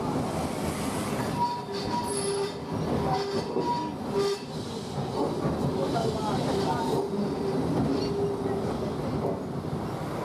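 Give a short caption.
Vintage electric tramcar from 1904 running on street track, heard from aboard the open-sided car: a steady rumble and rattle of wheels on rail.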